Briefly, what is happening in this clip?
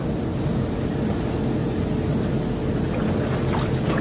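Clothes being washed by hand: wet garments squeezed and wrung over a basin, water trickling and splashing, with a few short splashes or knocks scattered through.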